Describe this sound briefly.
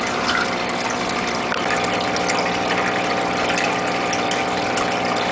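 Aquarium filter pump running steadily, with the continuous rush of moving water and a steady hum under it.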